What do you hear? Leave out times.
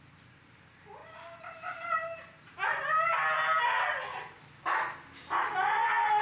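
Rooster crowing, one long crow after another.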